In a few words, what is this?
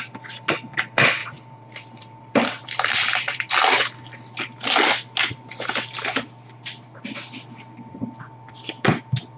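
card pack wrapper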